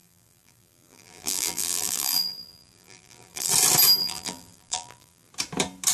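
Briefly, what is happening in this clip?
DIMM pinwheel mechanical calculator being cranked: two rattling turns of the handle, each ending in a short ding of its bell. The bell rings when a subtraction overdraws past zero and the result register turns to all nines, and it rings again on the roll-back turn.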